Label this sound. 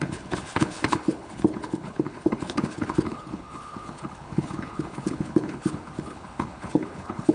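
handling parts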